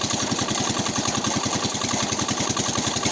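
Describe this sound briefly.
4 hp Swan 'Peter' single-cylinder diesel engine running steadily at speed with a rapid, even knocking beat, belt-driving a chaff cutter that is chopping green fodder.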